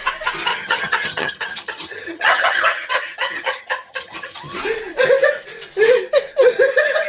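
Human laughter in repeated bursts, strongest over the second half.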